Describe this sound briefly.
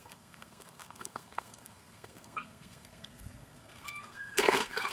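Fish splashing in a plastic bucket of water.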